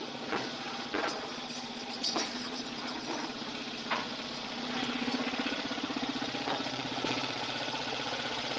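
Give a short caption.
Motorcycle engine running steadily.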